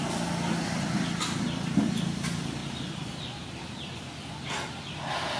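Outdoor background: a steady low motor hum that fades out about halfway through, then a few short falling chirps like small birds.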